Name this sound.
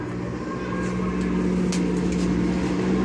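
car engine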